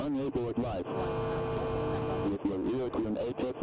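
Steady drone of the Mooney M20E's engine and propeller in flight, heard through the cockpit intercom, with brief radio voice transmissions over it in the first second and again from about two and a half seconds in.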